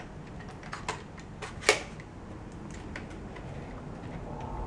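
Plastic clicks and knocks of a Vivitar BG-E8 battery grip being fitted into a Canon T5i's battery compartment: a few scattered clicks, with one sharp click about two seconds in.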